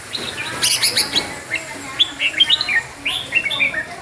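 Red-whiskered bulbul singing: a quick run of short, bending whistled notes that starts about a second in.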